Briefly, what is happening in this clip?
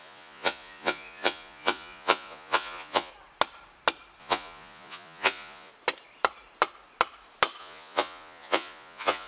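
A wooden mallet strikes again and again on the back of an axe driven into a board, splitting the wood.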